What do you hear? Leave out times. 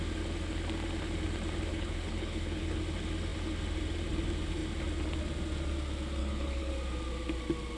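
Steady engine drone with road and wind noise, heard onboard a vehicle cruising in a group of motorcycles.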